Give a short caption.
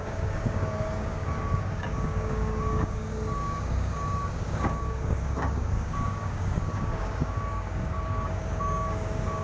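Diesel engine of an excavator working in mud, running steadily.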